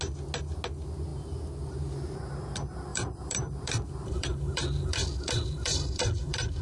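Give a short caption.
Hammer driving two stainless steel nails with washers through a nylon webbing strap into a wooden fence post.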